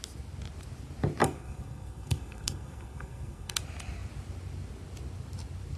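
A few sharp plastic clicks and taps as a small plastic makeup container and its caps are handled, the loudest about one and a half seconds in, over a faint steady hum.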